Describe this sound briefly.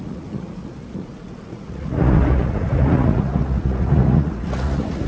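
Thunderstorm ambience: rain with rolling thunder.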